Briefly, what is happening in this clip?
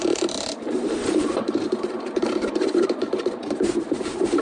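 A drawing stick scraping and rubbing across a large sheet of paper, with the hand smudging the marks.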